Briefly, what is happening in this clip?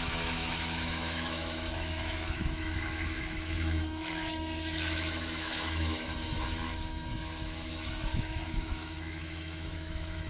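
Radio-controlled scale model helicopter spooling up.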